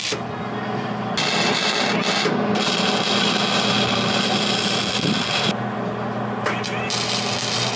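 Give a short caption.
Wire-feed welder laying beads on steel tubing.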